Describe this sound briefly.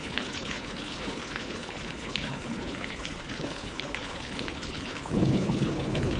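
Steady heavy rain: an even hiss with many small drop ticks.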